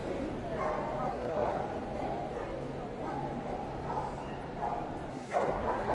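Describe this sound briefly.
Dogs yipping and whimpering in short, scattered calls over steady crowd chatter.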